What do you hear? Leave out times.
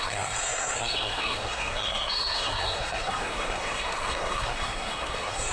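A small stream babbling steadily, with birds giving short high chirps in scattered groups over it.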